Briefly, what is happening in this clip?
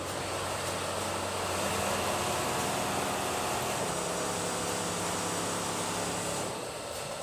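Automatic template sewing machines running on a garment-factory floor.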